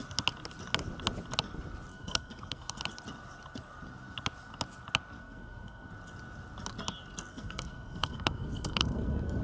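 Archery range sound: an irregular stream of sharp clicks and knocks from recurve bows being shot and arrows striking targets, over wind rumbling on the microphone that swells near the end.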